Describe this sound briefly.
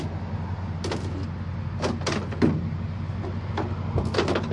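Truck engine pulling away and accelerating, its pitch rising in steps with dips between them as it shifts up through the gears.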